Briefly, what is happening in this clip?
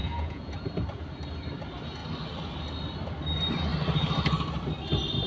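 Steady low engine and road hum heard from inside a car's cabin as it drives slowly through town traffic.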